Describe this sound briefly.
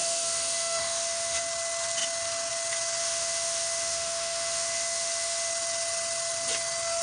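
Paint spray gun spraying varnish onto wooden window frames: a steady hiss with a constant high whine running under it.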